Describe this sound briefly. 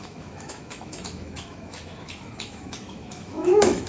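Eating sounds: steel spoons clinking and scraping on steel plates, with chewing of puffed rice, as scattered light clicks.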